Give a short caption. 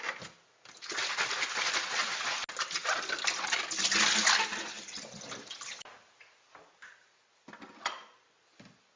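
Glass jars and plastic lids clinking and knocking against a stainless steel sink as they are washed by hand.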